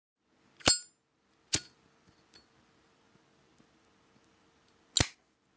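Sharp metallic clicks of a Zippo lighter's hinged lid: a bright click with a ringing ping about half a second in, a second click just after, and a last sharp clack about four seconds later.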